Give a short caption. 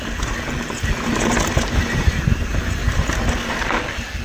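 Raw sound of a YT Tues downhill mountain bike ridden fast down a rocky, rooty trail: tyres rolling over dirt and rocks, with the chain and frame rattling constantly over a heavy low rumble.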